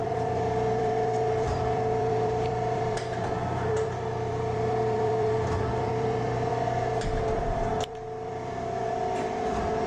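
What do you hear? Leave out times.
Steady machinery hum made of several held tones.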